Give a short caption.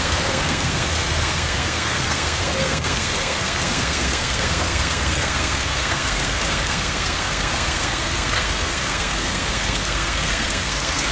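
Steady heavy rain falling, with a low rumble of thunder rolling through the first part and dying away.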